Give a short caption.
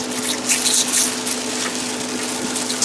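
Hands brushing and rubbing over a full-size football helmet as it is turned about.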